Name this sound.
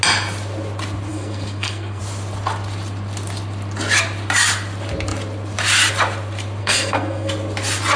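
dough scraper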